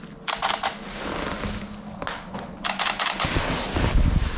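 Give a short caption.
Close handling noise from clothing and camera gear.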